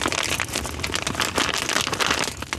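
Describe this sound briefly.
Plastic packet crinkling and rustling in the hands as wet hemp seed, juice and all, is squeezed out of it into a bucket of carp bait.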